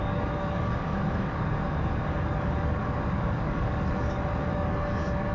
Soundscapes > Urban
AMBNaut-Summer Fort Morgan Ferry near edge, water, birds, afternoon QCF Gulf Shores Alabama Zoom H1n
near the starboard side of the Ferry between Dauphin Island and Fort Morgan, Alabama. Summer late afternoon, engines, passengers, seagulls, wind, waves.
engines, ferry, field-recording, seagulls, water, wind